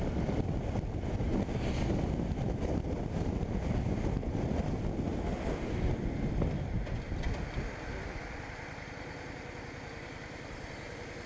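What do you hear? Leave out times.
Yamaha DragStar V-twin cruiser riding with wind rushing over the microphone.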